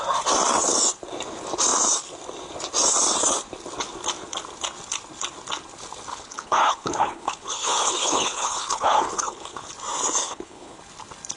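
Close-miked noodle eating: fried noodles slurped in several long, noisy pulls, with quick wet clicks of chewing and lip smacking between them.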